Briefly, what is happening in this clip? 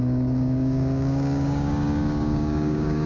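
CW 140 pit bike's single-cylinder engine at racing speed, heard from on board.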